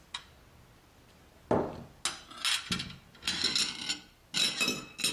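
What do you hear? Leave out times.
A metal fork clinking and tapping against a ceramic plate in several short bunches of sharp clinks, as food is picked up and the fork is set down.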